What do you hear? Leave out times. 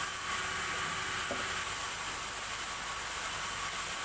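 Sawmill saw running with a steady high whine while it saws a large acacia log on the carriage; slightly quieter for a while mid-way.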